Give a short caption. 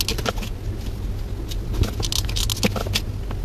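Wooden popsicle sticks being handled, tapped down on a table and cut with scissors: scattered sharp clicks and small cracks over a faint low hum.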